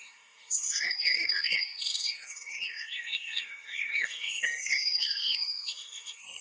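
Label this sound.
songbird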